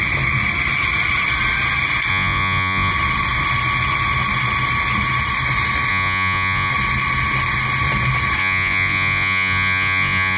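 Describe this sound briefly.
Diesel prime mover sound from a Digitrax SDXH166D DCC sound decoder, set for a GP10, playing through its small stock speaker as the throttle is raised a step or two. It is a steady, harsh hiss like television static, absolutely wretched.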